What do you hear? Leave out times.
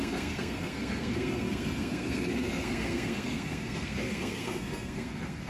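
Freight train of tank-container and flat wagons rolling past, its wheels clattering steadily over the rails.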